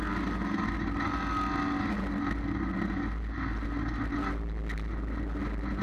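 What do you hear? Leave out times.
Dirt-track stock car engine running at a steady, moderate speed at caution pace, heard from inside the cockpit. Its pitch holds nearly level throughout.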